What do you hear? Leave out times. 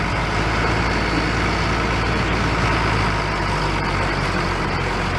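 Case IH 1455 XL tractor's diesel engine running steadily.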